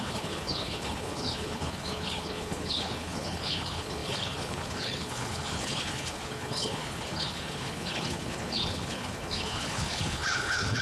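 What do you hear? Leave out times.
Crows cawing outdoors.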